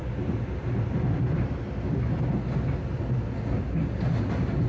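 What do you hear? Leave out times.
Long Island Rail Road electric commuter train running along the track, heard from on board: a steady low rumble of wheels on rail that swells and dips unevenly, with occasional sharp clicks.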